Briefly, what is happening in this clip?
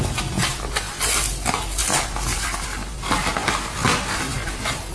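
Cardboard mailer envelope being opened by hand: a series of short rustles and tears of cardboard with a few sharp clicks, faint.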